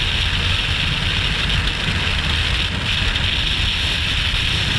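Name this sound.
wind noise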